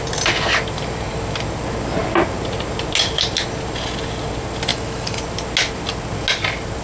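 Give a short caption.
Hands handling a roll of clear sticky tape and a small paper-and-wire dart: scattered sharp clicks, taps and short crinkles.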